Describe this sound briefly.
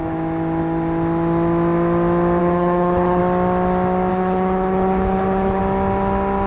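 Triumph Street Triple S three-cylinder engine through an SC Project SC1-R slip-on exhaust with its dB-killer fitted, pulling along at moderate throttle.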